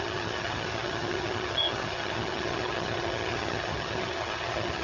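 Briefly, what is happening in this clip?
Makartt ZC-044 nail fan dryer blowing cool air over hands, a steady whir of air with a low, even motor hum.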